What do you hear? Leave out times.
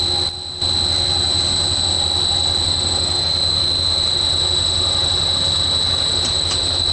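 CYS-100 food extruder and its production line running.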